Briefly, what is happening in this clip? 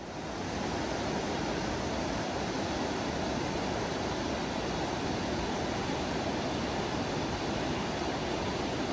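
Steady rushing of a fast whitewater mountain creek.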